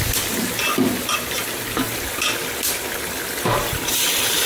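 Wooden spatula stirring raw chicken pieces into fried onions and tomatoes in hot oil in a metal pot, with scattered knocks of the spatula against the pot. About four seconds in, a frying sizzle grows louder as the chicken starts to cook.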